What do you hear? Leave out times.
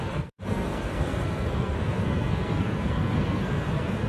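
Steady rushing roar of a large waterfall and the churning water at its brink, deep and heavy in the low end.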